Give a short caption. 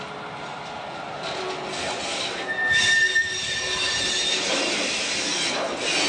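Steel wheels of a slow-moving freight car squealing on the rails over the rumble of the rolling train, several steady high-pitched tones at once.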